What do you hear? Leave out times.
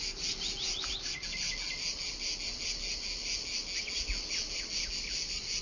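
Dense, steady chorus of cicadas, a continuous high buzzing made of very rapid pulses.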